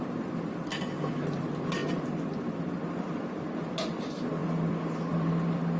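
A few light clinks of a utensil against a ceramic serving plate, about a half, one and a half and three and a half seconds in, over a steady low hum.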